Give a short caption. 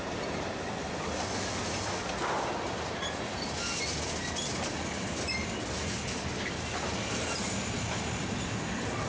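Freight train tank cars rolling past: a steady rumble of steel wheels on rail, with short high-pitched wheel squeals scattered through it.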